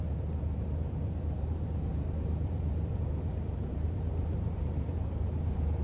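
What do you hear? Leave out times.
Steady low drone of a semi truck's diesel engine and tyre noise heard from inside the cab while cruising at freeway speed.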